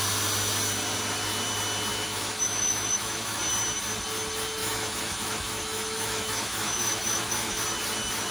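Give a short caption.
Vacuum cleaner running through a Flowbee vacuum haircutting clipper, whose blades are driven by the vacuum's airflow, as it is drawn through the hair: a steady rushing with a high whine.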